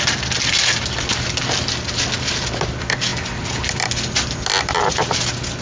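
Paper wrapper of a sterile glove packet rustling and crinkling as it is handled and unfolded, in short scattered bursts with a few light clicks, the busiest stretch near the end. A steady low hum runs underneath.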